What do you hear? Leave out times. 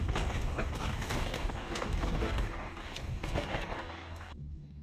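Downhill mountain bike descending a rocky dirt trail: tyres rumbling over rock and loose dirt with quick rattles and clacks from the bike, and wind on the microphone.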